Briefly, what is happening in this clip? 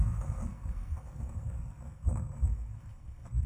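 Outrigger canoe being paddled: a low, uneven rumble of water along the hull and wind buffeting the hull-mounted camera, with a few sharp knocks.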